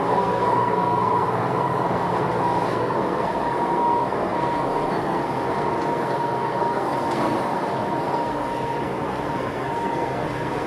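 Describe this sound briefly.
DB Class 364 (V 60) diesel shunting locomotive idling steadily on a slowly turning railway turntable, with a steady high-pitched whine over the engine hum.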